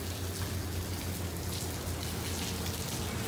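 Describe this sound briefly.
Heavy rain falling steadily outside an open window, with a low steady rumble underneath.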